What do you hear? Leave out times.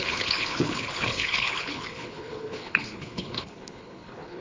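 Water poured from a glass bottle into a stainless steel pot full of raw vegetables, splashing steadily.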